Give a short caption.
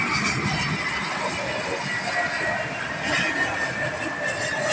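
Airbus A321neo jet on final approach: a steady rush of jet engine noise that grows louder as the aircraft nears.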